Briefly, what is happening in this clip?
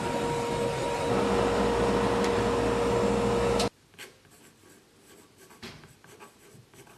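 Drum sander running with its dust collection as a quilted maple neck blank feeds through on the conveyor: a loud, steady noise with a steady whining tone.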